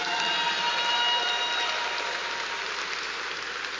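Audience applauding, swelling about a second in and then fading away.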